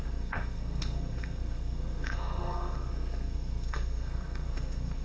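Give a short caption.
Tarot cards being handled: a few scattered soft clicks and short rustles, over a steady low hum.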